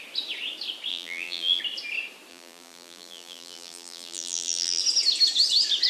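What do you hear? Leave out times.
Birds singing.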